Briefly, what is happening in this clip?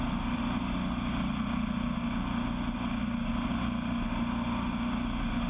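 Sandrail engine running steadily at a constant cruising speed, with steady noise of tyres on a dirt track.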